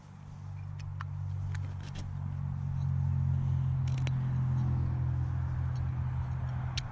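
A motor vehicle's engine drones steadily, building up about half a second in and loudest through the middle before easing slightly. A few light, sharp clicks from handling a dug-up Zippo lighter sit on top.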